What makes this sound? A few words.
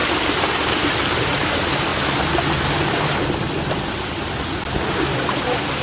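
stream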